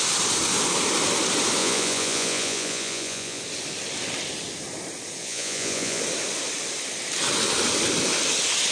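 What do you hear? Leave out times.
Sea waves breaking and washing up a pebble beach.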